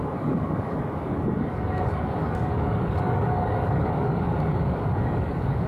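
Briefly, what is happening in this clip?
A Boeing 777-200LR's twin GE90 turbofans at takeoff power, a steady rumble with a thin high whine, as the airliner rolls down the runway and climbs out.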